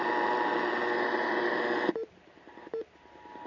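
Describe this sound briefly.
Emergency Alert System two-tone attention signal (853 and 960 Hz together) over AM radio static from a RadioShack weather/AM-FM alert radio.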